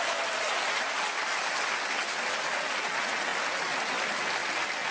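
Audience applauding a snooker shot, steady dense clapping.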